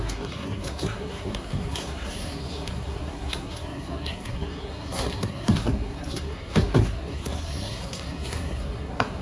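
Eating by hand: fingers squishing and mixing rice and mutton curry on metal plates, with faint chewing and small wet mouth clicks. A few louder clicks come about five and a half and six and a half seconds in.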